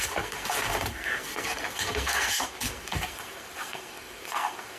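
Cardboard packaging being handled: a small box is scraped and slid out of a larger cardboard box, in a run of short scratchy rubbing strokes that die down after about three seconds, with one more near the end.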